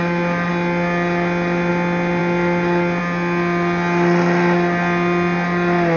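Brushless electric motor and propeller of an FPV flying wing, heard through the onboard camera: a steady buzzing hum. Its pitch steps up slightly at the start and glides down near the end as the motor slows.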